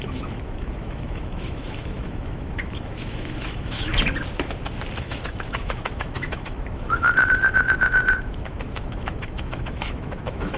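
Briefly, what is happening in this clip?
French bulldog puppies.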